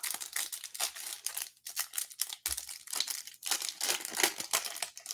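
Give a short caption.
A Panini Select UFC trading-card pack being torn open by hand.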